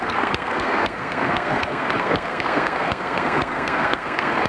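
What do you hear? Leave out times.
Audience applauding, a steady sustained clapping of many hands.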